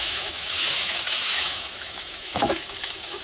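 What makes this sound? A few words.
dry stalks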